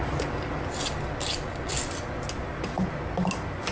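A coloured pencil being sharpened in a pencil sharpener: a string of short scraping strokes at irregular spacing as the lead is brought to a sharp point.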